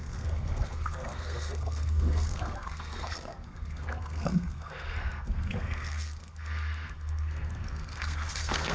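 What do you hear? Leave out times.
Wind rumbling on the microphone, with shallow lake water lapping and sloshing around a wading angler's legs.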